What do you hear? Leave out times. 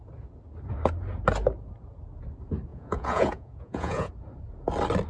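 Brick trowel scraping and spreading sand-and-cement mortar in a series of separate strokes, with short sharp taps between them.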